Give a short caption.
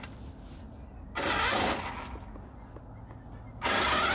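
Battery-powered toy RC off-road car driving in short spurts across brick paving: its electric motor and gears whir with the tyres on the stone, in three bursts each starting abruptly.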